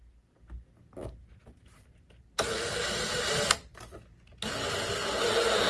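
Power drill with a step bit enlarging a pilot hole to 1/4 inch in a plastic shell. Soft handling knocks for about three seconds, then the drill runs briefly, stops, and starts again steadily about four and a half seconds in.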